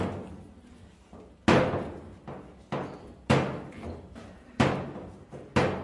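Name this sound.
gas hose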